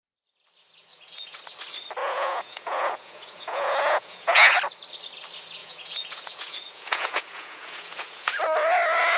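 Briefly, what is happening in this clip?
Long-eared owl giving its terrified distress call while attacked by a goshawk.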